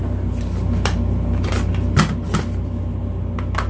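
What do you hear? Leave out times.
Irregular sharp plastic clicks and knocks of a CAA 30-round polymer rifle magazine being handled and worked into a CZ 805 Bren's magazine well, with light rattling against the cardboard packaging. A low steady hum runs underneath.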